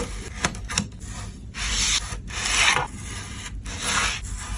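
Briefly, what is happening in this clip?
Knife and plastic fork scraping and cutting through kinetic sand: a series of short, grainy rubbing strokes.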